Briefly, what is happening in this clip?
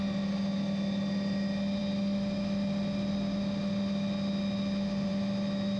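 MD 520N helicopter's turboshaft engine and rotor system running steadily during a descent to a landing, heard from inside the cockpit. It is a loud, even low hum with several fainter, higher whines held steady above it.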